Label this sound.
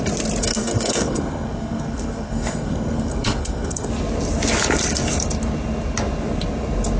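food preparation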